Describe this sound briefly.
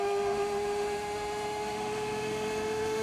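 Kawasaki ZX-25R's 250 cc inline-four running through an Orion aftermarket exhaust, giving a high-pitched, steady engine note.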